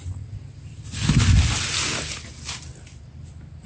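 A rustling hiss for about a second and a half, starting about a second in.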